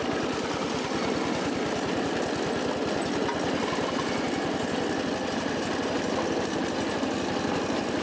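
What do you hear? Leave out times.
Riding lawn tractor's small engine running steadily, heard close up from the seat.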